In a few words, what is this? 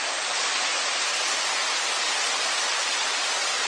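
running water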